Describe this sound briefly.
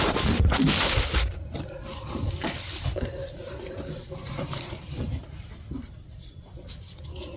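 Handling noise as a phone camera is moved and set down.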